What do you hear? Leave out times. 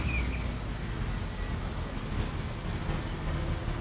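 Steady road and vehicle noise, a dense even rumble with no distinct hoofbeats standing out.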